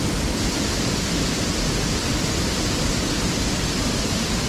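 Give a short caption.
Steady rushing of a small river's flowing water, an even hiss with no rhythm or pitch.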